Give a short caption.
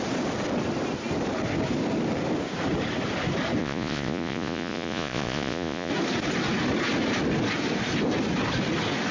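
Eurocopter EC 135 helicopter flying over, its rotor and twin turbines making a loud, steady noise, mixed with wind noise.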